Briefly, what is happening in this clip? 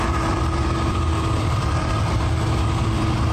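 CAT 950M wheel loader's diesel engine running under steady load, driving a Larue snowblower attachment whose rotor chews into a snowbank and throws the snow out through the chute. The sound is a steady drone with a constant whine on top.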